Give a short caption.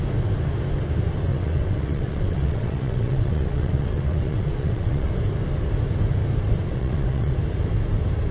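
Steady low rumble heard inside a vehicle's cabin in a blizzard: engine and road noise mixed with wind buffeting the vehicle.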